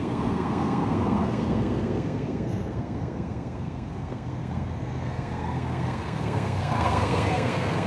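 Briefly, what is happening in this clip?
Road traffic: vehicles passing one after another on a paved street.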